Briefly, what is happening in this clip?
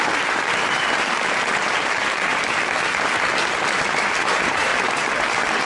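A large crowd applauding at a steady level, with scattered shouts and cheers rising out of the clapping now and then.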